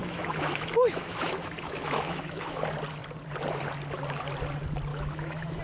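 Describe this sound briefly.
Small boat's motor running with a steady low hum under the wash of water and wind.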